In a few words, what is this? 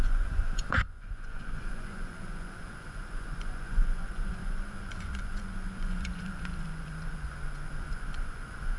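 wind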